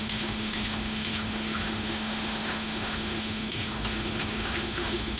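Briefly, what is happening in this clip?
Chopped tomatoes and onions sizzling in a hot wok while a long metal ladle stirs them, scraping and clicking against the wok at irregular intervals. A steady low hum runs underneath.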